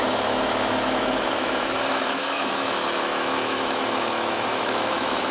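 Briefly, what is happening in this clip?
SKIL PWRCore 12V brushless jigsaw running a metal-cutting blade with the orbital action off, sawing steadily through lubricated 3/16-inch aluminum diamond plate.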